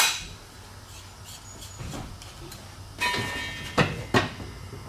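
Metal clanking from fork parts and tools handled on a metal workbench. A clink just after the start, a ringing metallic clank about three seconds in, then two sharp knocks.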